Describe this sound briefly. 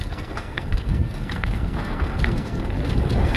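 Mountain bike rolling fast down a rocky dirt trail: a steady low rumble of tyres on the ground and wind on the camera's microphone, with scattered clicks and rattles from the bike and stones, growing a little louder.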